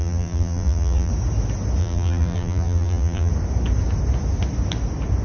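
Steady high-pitched insect drone from the trees, unbroken throughout, over a low steady rumble, with a few faint high ticks in the second half.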